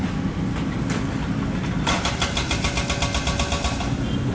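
A mini excavator's diesel engine running steadily. In the middle it is joined for about two seconds by a fast rattle of about ten knocks a second.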